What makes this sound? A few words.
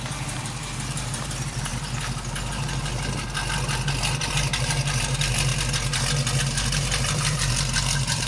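car exhaust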